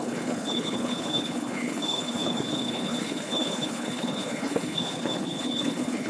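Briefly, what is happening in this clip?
Miniature railway train running along the track with a steady rumble.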